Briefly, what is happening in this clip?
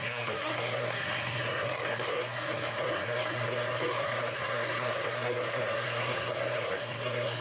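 Delta 14-inch bandsaw, slowed by a jackshaft and running a bimetal blade, cutting through steel channel. A steady motor hum sits under a continuous rasping of the blade in the metal.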